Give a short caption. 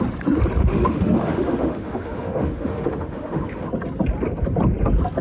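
Choppy lake water sloshing and slapping against a kayak, with irregular knocks and wind on the microphone.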